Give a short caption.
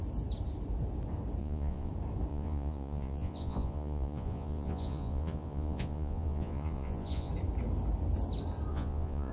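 Songbirds singing.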